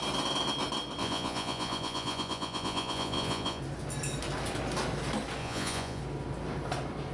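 Steady low hum of a ship's machinery, with frequent knocks and rattles of loose things as the vessel works in heavy seas. A faint high whine stops about halfway through.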